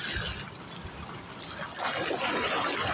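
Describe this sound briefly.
Sea water lapping and splashing around shoreline rocks in the shallows.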